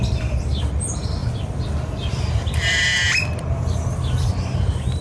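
Howler monkeys chewing biscuits with faint lip-smacking over a steady low rumble. A brief, loud, high chirp comes about three seconds in.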